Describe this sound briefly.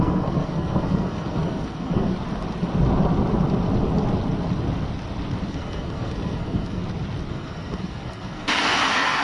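Steady hiss of rain.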